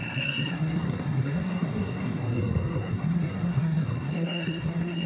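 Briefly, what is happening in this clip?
Dense road traffic of motorcycles and cars pulling away over a railway level crossing as the barriers lift.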